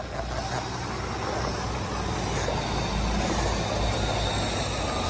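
Diesel semi truck pulling an end-dump trailer driving slowly past on gravel, its engine running with a steady low sound that grows a little louder as it passes.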